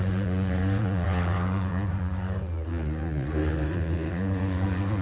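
450cc motocross bike engines running hard at high revs. The engine note dips about halfway through and then rises again.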